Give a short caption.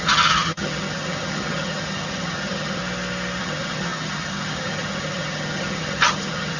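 Steady electric motor hum from running shop machinery.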